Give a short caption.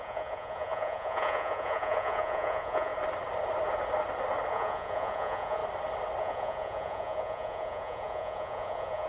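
Hand-held hair dryer running with a steady whine over a rush of air, blowing fluid acrylic paint across a canvas.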